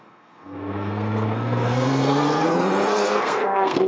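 Nissan GT-R's twin-turbo 3.8-litre V6 pulling away hard from a standstill: the revs climb steadily for about three seconds, then fall at an upshift, with a few sharp exhaust cracks near the end.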